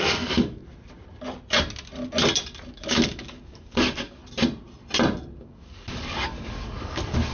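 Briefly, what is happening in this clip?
Knife blade slicing through the taut screen-printing mesh along the inside of an aluminum frame, in many short strokes.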